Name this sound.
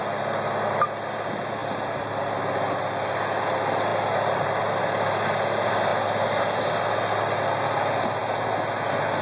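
wood chipper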